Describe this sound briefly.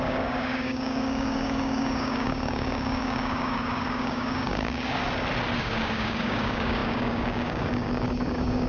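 Multirotor camera drone's motors and propellers buzzing steadily, heard close from the aircraft itself, the pitch shifting up and down a little as it manoeuvres and climbs.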